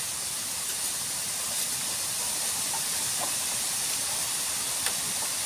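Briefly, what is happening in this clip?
Steady high-pitched outdoor hiss, slowly getting louder.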